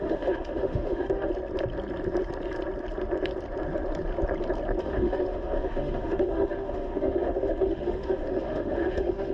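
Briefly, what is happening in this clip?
Boat engine heard underwater: a steady drone, with scattered short clicks.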